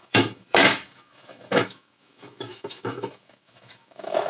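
Light knocks and scrapes of a plate being set down over a metal cake tin: two sharp knocks in the first second, another just before two seconds in, then a few fainter taps.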